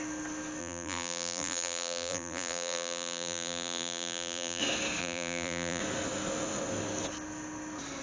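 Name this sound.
wood lathe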